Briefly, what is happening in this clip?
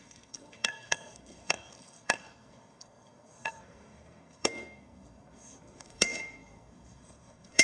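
Baseball bat striking a pile of smashed pumpkin pieces again and again. Each hit is a sharp knock with a short ringing ping.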